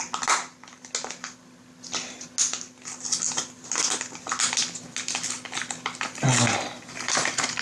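Plastic packaging bags of board-game miniatures crinkling and crackling as they are handled, in irregular sharp bursts.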